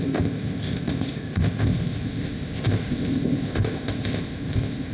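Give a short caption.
Typing on a computer keyboard.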